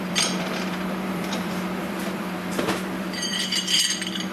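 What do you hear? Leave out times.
Steel lathe tooling (live centres, a drill chuck, taper sleeves) clinking and knocking as it is handled and set down on a metal tool rack and the lathe headstock. The clinks come scattered, some with a short metallic ring.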